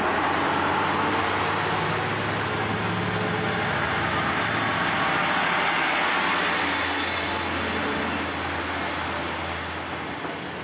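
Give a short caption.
KiHa 150 diesel railcar pulling away from the platform.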